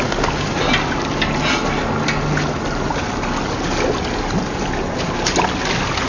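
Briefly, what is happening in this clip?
Steady rushing, churning water noise with a faint low hum underneath.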